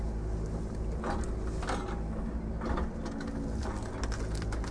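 Excavator's diesel engine running steadily while it handles tree stumps, with a handful of knocks and crunching clatter as the stumps and dirt are dropped and pushed into place.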